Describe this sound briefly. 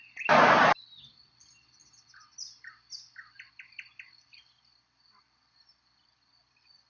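Wild birds chirping and calling in varied short notes and trills over a thin, steady, high insect-like trill.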